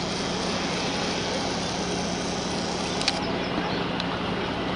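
A steady low machinery hum with one constant tone, under an even rushing noise, with a couple of faint clicks about three seconds in.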